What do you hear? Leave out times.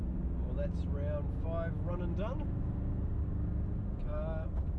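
Inside the stripped cabin of a BMW E30 race car, its naturally aspirated M30 straight-six running at low speed, with a series of sharp clicks and knocks.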